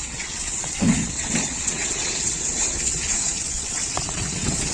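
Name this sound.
ambience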